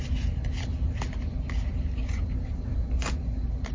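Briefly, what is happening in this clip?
Trading cards being handled and flipped through, with a few faint clicks and light rustles over a low steady hum.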